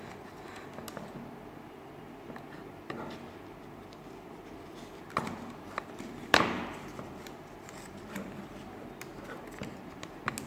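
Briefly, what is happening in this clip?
Plywood parts of a UGEARS Wolf-01 wooden pistol model being handled while a rubber band is threaded through the frame: scattered light clicks and taps of wood on wood, with a few louder knocks.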